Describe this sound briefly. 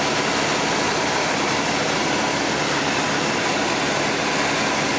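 Light propeller plane's engine and propeller drone heard inside the cabin in flight.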